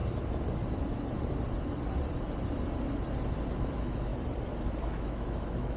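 Car driving over a cobblestone street: a steady low rumble of engine and tyres.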